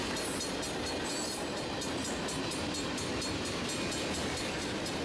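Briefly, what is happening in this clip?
Freight cars rolling past with wheels clacking over the rail joints, while the crossing's Safetran mechanical bell rings steadily.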